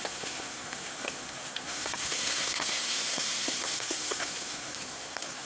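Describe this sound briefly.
Steady patter of rain on the tent, with scattered sharp crackles from firewood burning in a small wood stove.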